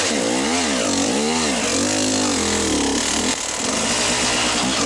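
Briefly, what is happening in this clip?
Dirt bike engine revving hard under load on a steep muddy climb.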